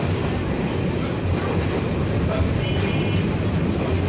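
Container freight train's loaded wagons rolling past: a steady, deep rumble of steel wheels running on the rails.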